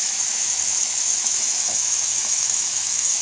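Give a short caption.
Whole masala-coated jilebi fish (tilapia) shallow-frying in oil on a flat dosa tawa, with a steady, even sizzle.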